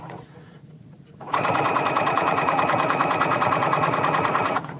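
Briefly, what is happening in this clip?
Computerized sewing machine stitching slowly in two short runs, each an even stitch-by-stitch patter, its motor rising in pitch as the first run gets going. It is topstitching close to the edge of a folded fabric strap with a lengthened stitch.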